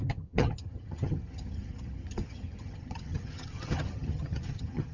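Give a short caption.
Keys jangling and clicking inside a Toyota Vios's cabin.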